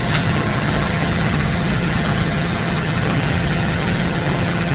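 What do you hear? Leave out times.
Kubota DC-105X rice combine harvester's diesel engine running while it harvests.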